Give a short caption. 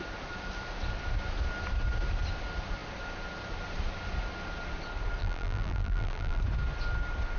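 AV-8B Harrier's Rolls-Royce Pegasus turbofan running at taxi power: a steady high whine over low rumbling that swells and fades several times.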